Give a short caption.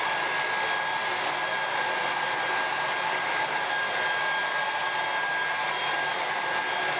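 Hand-held hair dryer running steadily while blow-drying hair: a continuous rush of air with a steady high whine.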